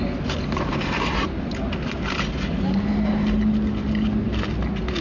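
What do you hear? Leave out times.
Paper fry tray crinkling and crackling as crisp French fries are picked out of it and eaten, in irregular short rustles and crackles.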